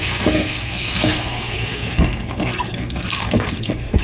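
Kitchen faucet running into a glass bowl of cut potato wedges while hands swish them through the water, rinsing off the starch. The stream stops about one and a half seconds in, leaving irregular splashing and sloshing of the potatoes being stirred.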